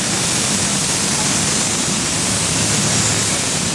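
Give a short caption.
Small narrow-gauge steam locomotive venting steam.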